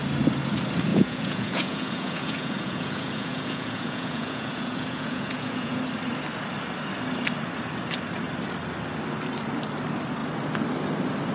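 A steady low engine hum from vehicles, with a single thump about a second in and a few faint clicks.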